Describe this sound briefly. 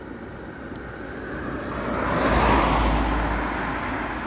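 A white van overtakes at road speed.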